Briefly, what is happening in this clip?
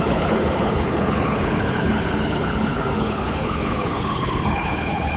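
Alstom Dubai Metro train's electric traction motors whining as it brakes into the station, the whine falling steadily in pitch.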